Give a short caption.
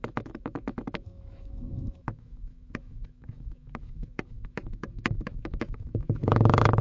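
Coloured sand being crushed and packed into a glass with a wooden tamper: three long stretches of dense crackling crunch, with runs of sharp, evenly spaced ticks between them.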